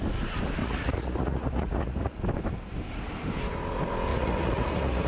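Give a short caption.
Wind buffeting the microphone on a moving scooter.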